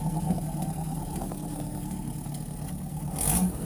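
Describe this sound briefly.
Dirt bike engine idling steadily close by.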